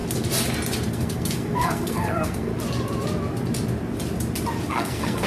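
Chihuahua puppy whimpering softly: a few short, falling whines about one and a half seconds in and a couple more near the end, with scattered faint clicks.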